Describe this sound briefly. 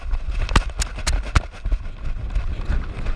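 Dog-mounted action camera jolting on a running giant schnauzer: irregular sharp knocks and clatter with the strides, over a low rumble of wind and fur rubbing the microphone.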